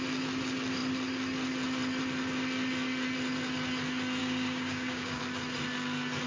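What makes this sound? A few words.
blender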